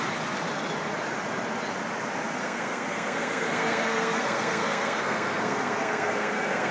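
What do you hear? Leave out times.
Column of Russian army Ural and KamAZ six-wheel-drive trucks driving past one after another.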